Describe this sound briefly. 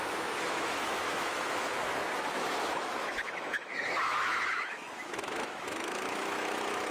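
Go-kart engine running hard, its pitch rising and falling again and again as it speeds up and slows, over a steady rushing noise. A few short tyre squeals.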